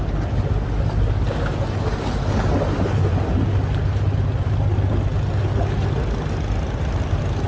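A boat's engine running with a steady low hum, under wind and water noise.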